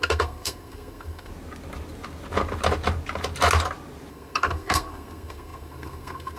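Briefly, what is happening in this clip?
Irregular clicks and taps in small clusters as a screwdriver turns out the tamper-proof screws of a plastic power strip's case and the case and screws are handled on the mat.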